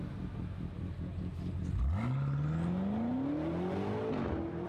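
BMW M5 F90's twin-turbo V8 accelerating hard. It pulls off with a low rumble, then about two seconds in the revs climb steadily, drop briefly at an upshift, and climb again.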